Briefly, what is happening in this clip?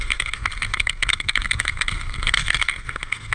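Mountain bike descending a rough, leaf-covered dirt trail: a continuous, irregular rattling and clattering of the bike over bumps and roots, with tyre noise on the dirt and leaves, heard through a camera mounted on the rider's body.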